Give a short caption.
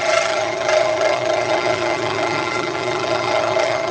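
Central Machinery 16-inch scroll saw running with a steady motor hum.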